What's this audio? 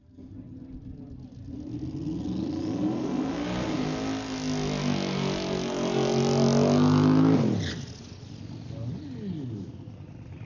Soundscapes > Other
Wildcards Drag Race 2025
Wildcards Drag Race, which took place on August 17, 2025, in Estonia, on the grounds of the former military airfield in Klitsi. I carried out several tests with different microphones and various setups. This particular clip was made using one specific configuration.
2025, Drag, Race